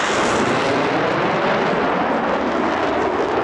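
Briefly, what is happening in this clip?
Blue Angels F/A-18 Super Hornet jet passing low, a loud, steady rush of jet engine noise.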